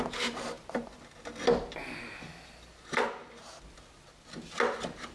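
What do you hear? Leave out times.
Hands and tools working at a scooter's front brake caliper: scattered metal clicks, taps and scraping.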